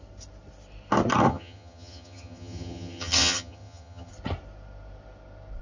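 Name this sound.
metal tool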